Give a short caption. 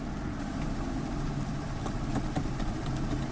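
Steady low background rumble, with scattered sharp clicks of keyboard keys as a password is typed.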